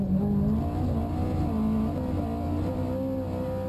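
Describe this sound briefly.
Opel Kadett 2.0e rally car's four-cylinder engine, heard from inside the cabin, revving up through the gears with a drop in pitch at each shift.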